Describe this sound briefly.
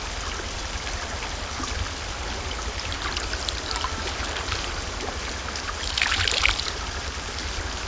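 Water splashing and dripping as a bamboo-framed lift net is worked in a pond.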